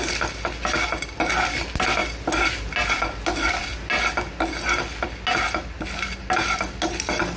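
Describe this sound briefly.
Whole spices (cumin seeds, black peppercorns, dried red chillies, cardamom pods, bay leaf) being dry-roasted in a non-stick pan and stirred with a spoon.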